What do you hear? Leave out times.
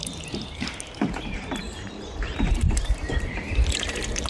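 Small splashes, drips and bill clicks of white Muscovy ducks dabbling and drinking from a crate and bowls of water, with faint bird chirps and a few low thumps.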